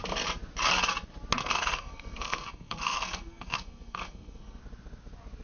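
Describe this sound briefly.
Electric arcs crackling and snapping as a charged high-voltage capacitor bank of two 220 V 1000 µF capacitors is discharged through probes onto a circuit board's traces.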